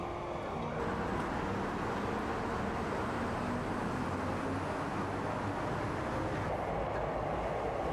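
Rainy city street ambience: a steady, dense rush of traffic and rain noise, with a train on the elevated line among it. It grows louder about a second in.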